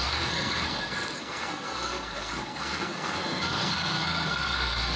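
Heavy truck engine running at low revs as the truck manoeuvres slowly, its low drone getting louder near the end.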